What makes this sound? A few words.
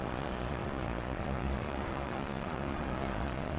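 industrial machinery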